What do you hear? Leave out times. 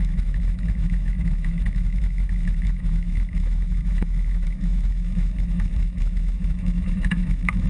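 Steady low rumble of wind and road noise on a bicycle-mounted camera while riding along a road beside passing traffic.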